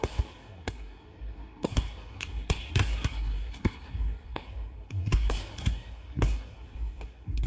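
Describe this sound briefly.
Fireworks display: aerial shells and rising comets bursting in a fast, irregular series of bangs over a low rumble.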